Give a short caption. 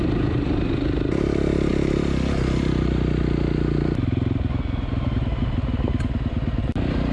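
Honda CRF250L's single-cylinder four-stroke engine running at an easy, steady pace as the motorcycle is ridden along a forest road.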